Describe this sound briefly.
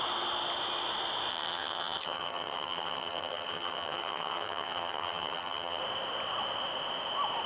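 Steady night chorus of crickets and other insects, a constant high buzz.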